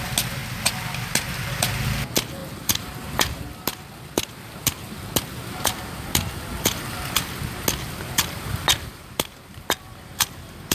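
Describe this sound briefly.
Stone pestle pounding chillies and garlic in a stone mortar.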